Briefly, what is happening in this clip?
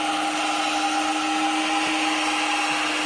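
Drill motor driving the Power Krawl stair climber's chain-driven gearbox and rubber tracks in reverse, taking the machine down concrete stairs: a steady motor whine.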